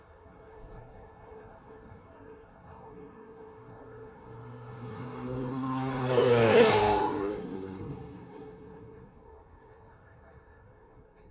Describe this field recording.
British Motorcycle Grand Prix 2004 ... Qualifying part two ... one point stereo to minidisk ...